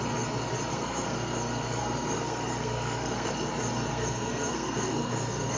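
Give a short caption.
Milling machine spindle turning a Wohlhaupter UPA3 boring and facing head as it feeds down through a faceplate bore, taking a light boring cut of about 9 thousandths per side. It is a steady, even machine sound with a thin constant tone and a softly pulsing hum.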